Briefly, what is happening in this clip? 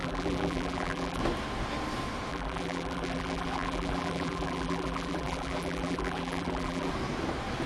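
Hankyu 8300-series electric train running between stations, heard inside the passenger car: a steady rumble of wheels and running gear.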